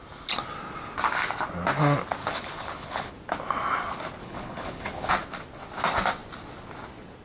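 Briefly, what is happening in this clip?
Intermittent crinkling and rustling of clear plastic wrap and a padded paper mailer being handled, with light clicks and taps scattered throughout.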